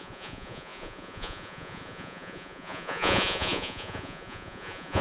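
A single loud bang a little over two and a half seconds in, ringing out briefly, then a softer knock near the end, over low room noise.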